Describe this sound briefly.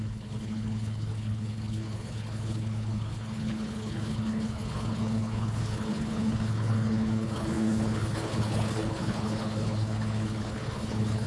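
Riding lawn mower's engine running at a steady speed, growing steadily louder as it approaches.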